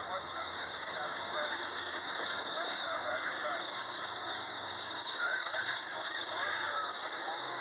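Amtrak passenger coaches rolling past on steel rails: a steady rattle and clicking of the wheels over the track, with scattered squeaks.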